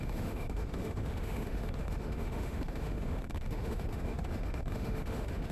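Steady in-flight noise heard through the onboard camera of an Aggressor FPV flying wing: wind buffeting the microphone, with a faint steady whine from its electric motor and propeller.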